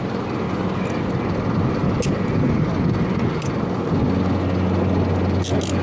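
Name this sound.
handcuffs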